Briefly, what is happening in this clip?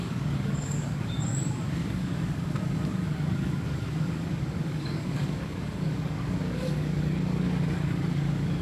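Steady street traffic noise with engines humming close by.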